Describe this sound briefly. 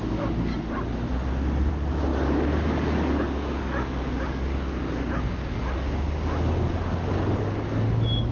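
Surf breaking and washing up the beach, with wind buffeting the microphone. Under it is the low, steady running of an off-road jeep's engine as it drives through the shallow surf.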